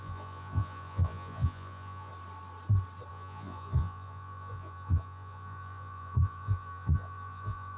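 About a dozen dull, irregularly spaced thumps over a steady electrical hum with a faint high whine. The loudest thumps come in the second half.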